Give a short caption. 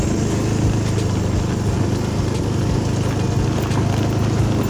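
Small motorcycle engine running at a steady speed while being ridden.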